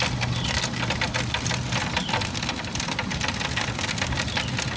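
Cornish hens on a charcoal grill sizzling, with juices and fat crackling in a dense, irregular patter of fine pops.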